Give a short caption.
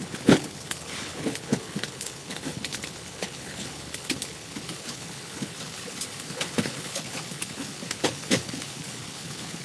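Wood fire crackling in a small tent wood stove: irregular sharp pops and snaps over a steady hiss.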